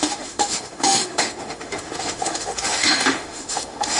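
Cooked taro pieces being tipped off a stainless steel plate into a pan of curry and stirred in with a spatula: scraping with a few sharp clinks and knocks of metal, the loudest about three seconds in.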